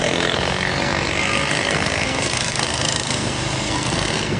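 Vehicle engine running steadily while riding, with road noise, heard from on board.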